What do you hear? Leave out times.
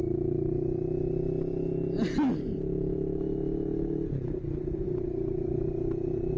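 Motorcycle engine running steadily while riding at about 40–50 km/h, with wind noise.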